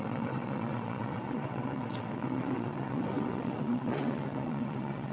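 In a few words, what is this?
race car engine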